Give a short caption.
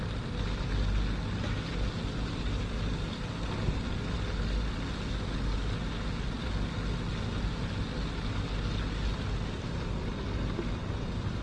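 Deep-frying oil sizzles steadily around a large seafood kakiage tempura fritter, over a low steady rumble.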